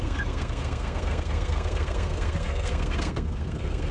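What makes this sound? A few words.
tractor engine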